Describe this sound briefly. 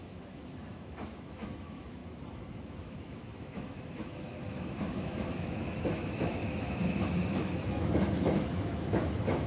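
A Hokushin Kyuko electric train running along the station platform.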